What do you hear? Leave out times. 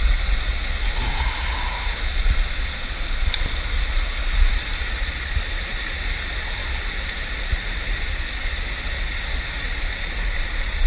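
Open-air sound on the water.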